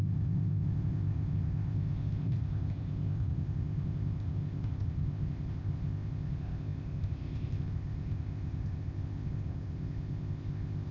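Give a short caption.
Steady low rumble of an airliner's engines and airflow, heard from inside the passenger cabin as the plane descends on approach to land.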